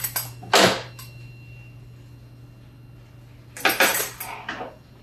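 Metallic clinks and knocks as a battery and its metal bracket are worked loose inside an anaesthesia machine. There is one sharp clink about half a second in with small clicks around it, then a short cluster of rattling clinks about three and a half seconds in.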